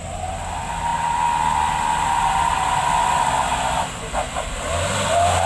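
Truck engine running hard, a high whine over a hiss that grows louder as the truck approaches. The sound dips briefly about four seconds in, and the whine climbs again near the end.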